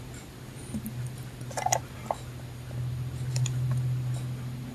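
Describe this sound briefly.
Handling noise from a small plastic Sony SRF-22W pocket AM/FM radio being turned over in the hands.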